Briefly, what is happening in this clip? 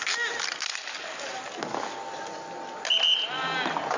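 Inline hockey play: skate wheels rolling on the court surface, with sticks and puck clacking in many sharp knocks, and players and spectators calling out.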